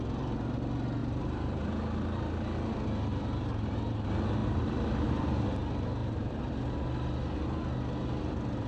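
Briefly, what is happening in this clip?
2019 Yamaha Kodiak 700 ATV's single-cylinder engine running steadily under way.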